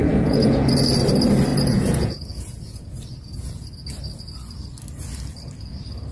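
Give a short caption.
An insect keeps up a steady high-pitched buzz.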